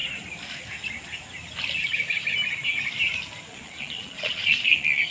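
Small birds chirping and twittering in short busy bursts: at the start, about two seconds in, and again near the end.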